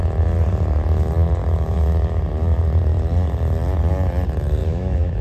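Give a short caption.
Engine of a large radio-controlled airplane in flight, its pitch wavering up and down repeatedly over a steady low rumble.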